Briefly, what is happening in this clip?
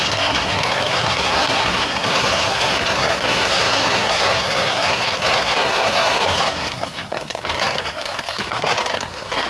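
Dry pellet bait poured from a bag into a steel drum barrel, making a steady rain-like rattling hiss of pellets spilling against the metal and each other.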